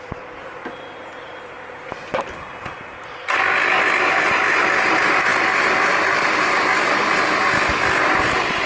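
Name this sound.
blender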